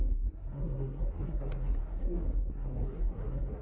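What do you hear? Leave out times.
Wind buffeting the microphone of a camera on a moving bicycle: a steady, loud, unpitched low rumble that wavers without rhythm.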